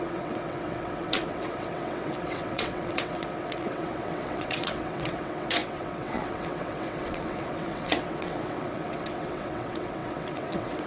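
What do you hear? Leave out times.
Screen bezel of an HP Envy 15 laptop being pried off by hand: scattered sharp clicks and snaps, about twenty at irregular intervals, as its snap-in clips let go. A steady hum runs underneath.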